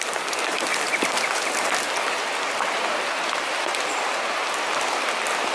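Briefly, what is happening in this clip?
Steady patter and hiss of rain and drips in the forest.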